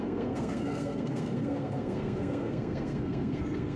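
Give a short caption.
Railway carriages running at speed, heard from on board: a steady rumble with the wheels clattering rapidly over the rail joints.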